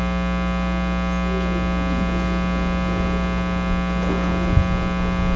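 Steady electrical mains hum over quiet room tone, with one faint knock about four and a half seconds in.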